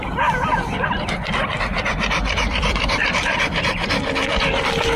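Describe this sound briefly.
A dog panting quickly and evenly.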